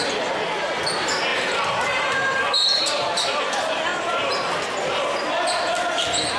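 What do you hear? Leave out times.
Basketball dribbled and bounced on a hardwood gym floor, with short sharp strikes through a steady hum of spectator chatter, echoing in a large gymnasium.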